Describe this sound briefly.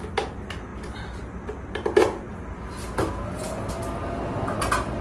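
Small sticks and paper tinder being fed into a small wood-burning camp stove as the fire catches: scattered clicks, knocks and crackles.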